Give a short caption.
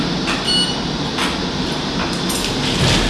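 Operating-room background.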